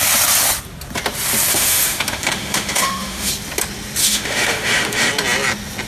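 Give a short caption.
HP LaserJet Pro M203dn laser printer running a print job.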